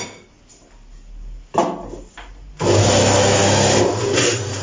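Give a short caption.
Electric juicer: a few light knocks as apple pieces are handled and dropped into the feed chute.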